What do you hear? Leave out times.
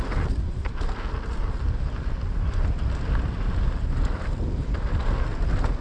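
Mountain bike riding fast down a dirt trail: a steady rush of wind over the microphone with a deep rumble, and frequent knocks and rattles from the bike and tyres over bumps.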